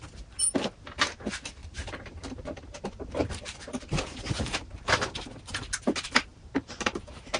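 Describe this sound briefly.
Allen key turning screws to fasten the plastic spoiler onto a Segway Ninebot GoKart Pro: faint, irregular clicks, taps and scrapes of metal on plastic as the screws are driven in.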